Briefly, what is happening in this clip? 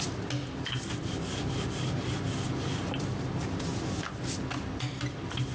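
Wooden rolling pin rolling out thin dürüm flatbread dough on a floured counter: steady rubbing and scraping with scattered light knocks.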